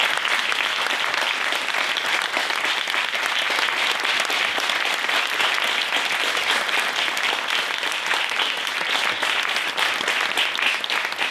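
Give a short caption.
Audience applauding.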